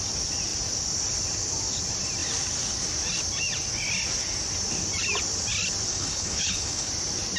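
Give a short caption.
Forest ambience.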